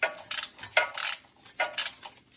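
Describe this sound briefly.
Ratchet wrench clicking in short irregular runs, with light metal-on-metal clinks, as bolts on the belt-drive motor mount are tightened.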